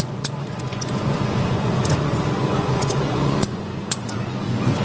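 Sharp metallic clicks and clinks of a socket wrench on the cylinder-head bolts as the head is torqued down, scattered irregularly over a steady low hum.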